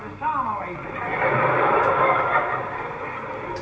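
A theatre audience laughing, on an old bandwidth-limited live recording. The laughter swells after a brief bit of a man's speech at the start, peaks about halfway, and dies away toward the end.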